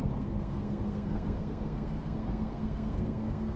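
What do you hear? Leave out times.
Scania OmniCity double-decker bus's engine, heard inside the lower deck, running with a steady drone over a low rumble.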